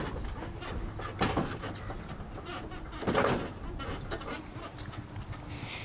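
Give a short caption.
A lowrider's switch-controlled suspension being dropped at the front.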